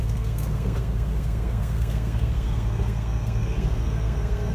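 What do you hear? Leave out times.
A Class 465 electric multiple unit running, heard from inside the carriage: a steady low rumble from wheels and track.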